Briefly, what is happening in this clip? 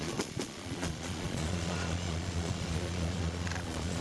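A train running on the rails, heard from inside a carriage.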